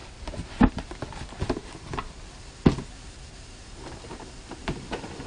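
Cardboard figure boxes being handled and set down: a scatter of knocks and light taps, the two loudest about half a second in and about two and a half seconds in.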